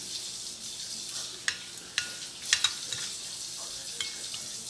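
A metal spoon and fork clinking against a ceramic bowl about five times, some clinks ringing briefly, over a steady hiss.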